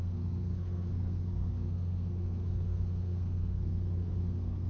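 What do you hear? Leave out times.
A steady low mechanical hum that holds the same pitch and level, with a few faint light ticks here and there.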